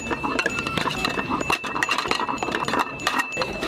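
Empty sushi plates clinking one after another as they are dropped quickly into a table's plate-return slot, several clicks a second, over a steady high tone.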